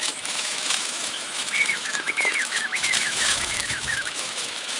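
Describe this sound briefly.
Bundles of dry reed stems rustling and crackling as they are handled and pressed into a thatched roof, a dense, uneven crackle that comes and goes with each movement.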